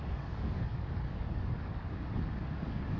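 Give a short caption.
Wind rumbling on the microphone of a camera on a moving motorbike, over the bike's running engine and surrounding street traffic. The low rumble is steady, with small swells.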